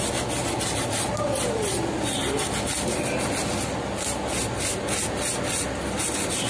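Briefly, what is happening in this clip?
Toothbrush scrubbing the bark of a bonsai trunk with cream soap to clean off fungus.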